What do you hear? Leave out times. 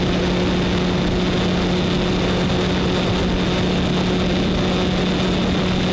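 Kawasaki Ninja 1000's inline-four engine running at a steady highway cruise under a loud rush of wind on the microphone.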